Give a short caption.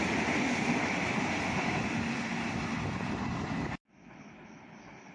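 Triple set of CP 2240-series electric multiple units approaching and running through, its wheel and running noise building to a loud, steady rush.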